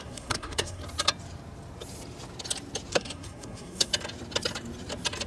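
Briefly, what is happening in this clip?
Small metal clicks and clinks of nuts and washers being threaded and tightened onto truck battery terminals, irregular and light, with a few louder clinks.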